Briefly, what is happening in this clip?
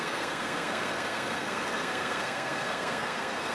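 Helicopter cabin noise in flight: the steady drone of the rotor and airflow with a constant high-pitched turbine whine, heard from inside the cabin. It stays even throughout.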